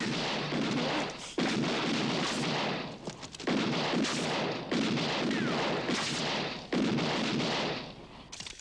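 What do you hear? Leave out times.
Heavy handgun gunfire.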